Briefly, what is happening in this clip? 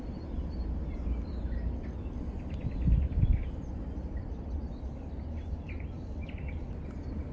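Riverbank ambience: a steady low rumble with birds chirping faintly now and then.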